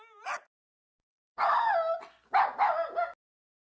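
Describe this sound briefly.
Dog barking: short sharp barks, mostly in quick pairs, coming again and again with silent gaps between.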